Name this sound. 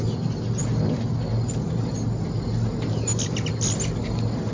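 hummingbird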